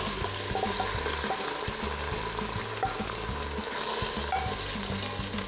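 Cubed raw chicken sizzling in hot oil in an Instant Pot's stainless steel inner pot on high sauté, stirred with a wooden spoon, with a few sharp knocks against the pot.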